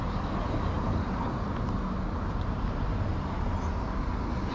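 Steady city street traffic noise: a low, even hum of vehicle engines and road noise with no single sound standing out.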